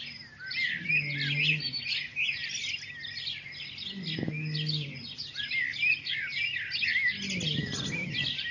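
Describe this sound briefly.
A dense chorus of many small birds chirping and twittering without a break.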